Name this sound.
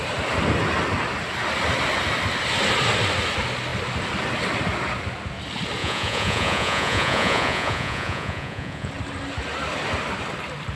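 ocean waves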